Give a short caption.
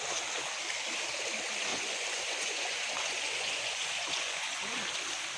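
Shallow forest stream flowing: a steady, even rush of water.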